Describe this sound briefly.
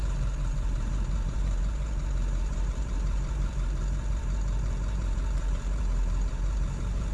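Steady low drone inside the cab of a Ford truck with a 7.3 Powerstroke turbo-diesel V8, driving at an even speed: engine and road noise with no revving.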